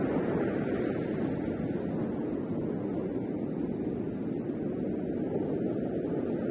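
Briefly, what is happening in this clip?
Ocean surf breaking on the beach: a steady low roar of waves that swells and eases gently.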